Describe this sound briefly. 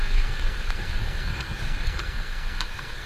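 Wind rumbling on the microphone and road noise from riding along on a bicycle.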